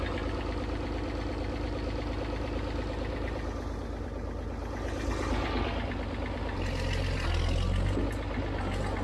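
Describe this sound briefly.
International TD9 crawler bulldozer's diesel engine running steadily under load as the machine pushes through dense brush, with a few bursts of crackling and snapping branches.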